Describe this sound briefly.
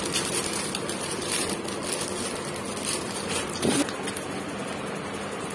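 Shiny metallic gift wrap crinkling and rustling as it is handled and pulled open by hand, in irregular crackles.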